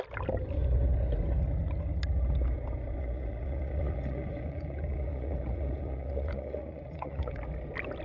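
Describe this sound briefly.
Muffled underwater sound through an action camera held below the surface beside a fishing boat: a dense low rumble of water and the boat's outboard motors, with a few sharp knocks.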